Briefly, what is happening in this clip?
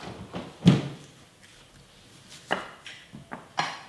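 Chef's knife chopping an onion on a wooden cutting board.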